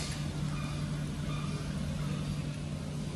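Steady low hum of repair-shop machinery, with a short hissing scrape about a third of half a second in as pliers work on parts in the engine bay.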